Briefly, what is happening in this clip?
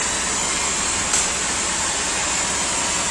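Oxy-fuel gas cutting torch hissing steadily on its preheat flame, with a few light clicks.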